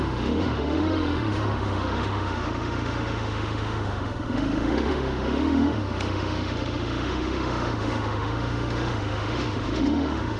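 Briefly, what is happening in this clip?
Husqvarna FE501 single-cylinder four-stroke enduro motorcycle engine running while ridden, its pitch rising and falling with the throttle.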